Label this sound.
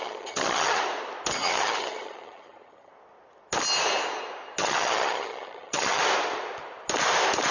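pistol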